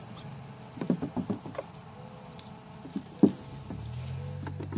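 A cat's paws knocking and scrabbling on a plastic playground slide. There is a quick run of light knocks about a second in, and one sharper, louder knock midway.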